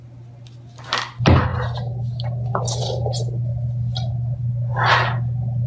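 Motorized cat wand toy running with a steady low hum that gets louder after a sharp knock about a second in, with short scuffling rustles as the kitten grabs at the feather lure.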